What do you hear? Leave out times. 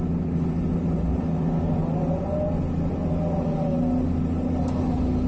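Hyundai R220 excavator's diesel engine running steadily as the machine works.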